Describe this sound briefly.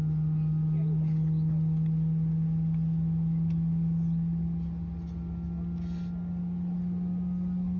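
Airbus A319 cabin sound: a steady low jet-engine drone slowly rising in pitch, typical of an engine spooling up during start.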